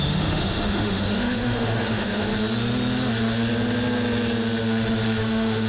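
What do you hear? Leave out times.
DJI F450 quadcopter's four E300 920kV brushless motors and 9.4-inch propellers whining in flight, picked up close by the onboard camera.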